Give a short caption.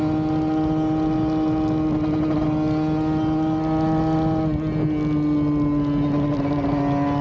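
Tuned Kawasaki Ninja 150 RR's single-cylinder two-stroke engine running flat out at high revs.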